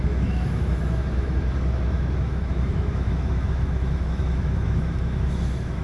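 A lorry's diesel engine running with a steady low rumble as the truck reverses slowly, heard from inside the cab. The rumble eases slightly about five and a half seconds in, with a brief faint hiss.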